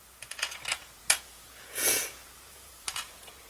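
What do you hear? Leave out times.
Small plastic LEGO pieces being set down one at a time on a LEGO baseplate: scattered sharp clicks and light clatters.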